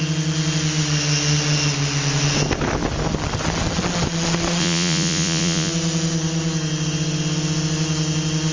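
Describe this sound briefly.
Quadcopter drone's electric motors and propellers buzzing steadily, heard through its own onboard camera, the pitch dipping and rising slightly as it manoeuvres.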